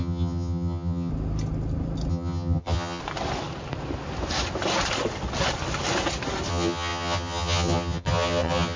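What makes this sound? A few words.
footsteps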